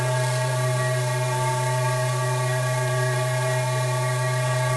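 Steady electrical hum from the old film soundtrack, with a faint tick about once a second.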